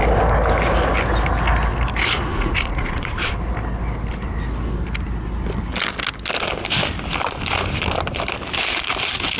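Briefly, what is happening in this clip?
Hands rubbing and crumbling damp wheat-based feeder groundbait in a plastic bucket.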